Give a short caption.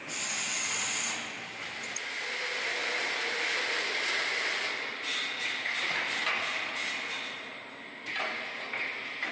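Automatic packing machine for toilet-paper rolls running: a steady mechanical hiss and whir.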